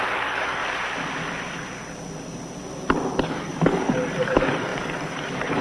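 Crowd noise dying away, then a tennis rally: the ball struck by rackets and bouncing on the court, a series of sharp knocks about half a second to a second apart starting about three seconds in.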